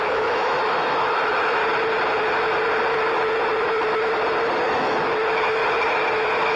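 Loud, steady rush of wind over a harness-mounted camera's microphone in paraglider flight, with a constant hum running through it.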